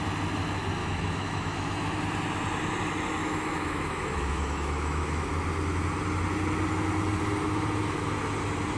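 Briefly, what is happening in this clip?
Crawler bulldozers' diesel engines running steadily as the machines work.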